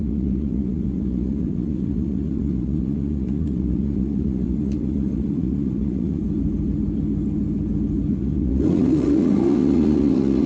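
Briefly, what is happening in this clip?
Single-turbo Ford Mustang engine held at a steady high idle against the transmission brake and two-step launch limiter, loading the torque converter at its stall speed of about 3500 rpm without the car moving.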